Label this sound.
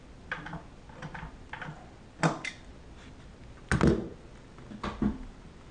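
hand tool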